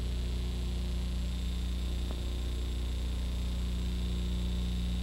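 Steady low electrical mains hum with its overtones, and a faint thin high whine that comes in about one and a half seconds in.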